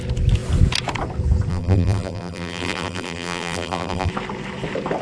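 Wind buffeting the microphone and handling knocks on a fishing boat, with a sharp click about a second in. A faint steady hum runs underneath.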